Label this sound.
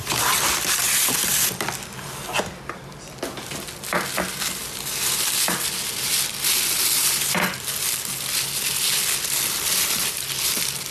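packaging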